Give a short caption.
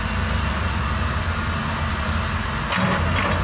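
CAT 320D excavator's diesel engine running steadily under work, with about nine sharp metallic knocks and clanks spread through the first two-thirds.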